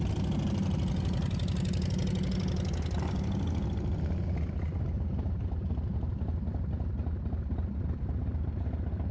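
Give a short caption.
A Harley-Davidson V-twin motorcycle engine, likely a 1997 Dyna Low Rider, runs steadily close to the microphone.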